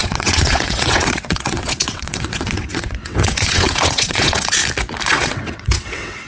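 Foil wrapper of a Panini Contenders Football trading-card pack crinkling and tearing as it is opened by hand. The rustling dies away near the end.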